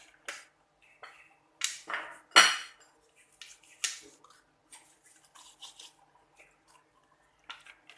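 Hands rubbing salt into a whole ikan baung (river catfish) on a ceramic plate: scattered short wet rubbing noises and light knocks of the fish against the plate, the loudest about two seconds in.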